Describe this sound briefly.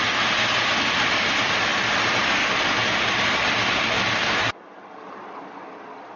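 Ground chicken and broccoli sizzling in a frying pan.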